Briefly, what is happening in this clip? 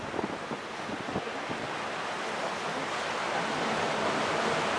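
Steady rush of open-air wind and churning water from a ship's wake, slowly growing a little louder.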